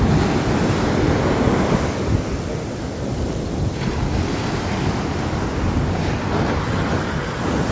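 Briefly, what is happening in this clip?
Ocean surf breaking and washing up the shore, a steady rush that swells and eases with each wave, with wind on the microphone.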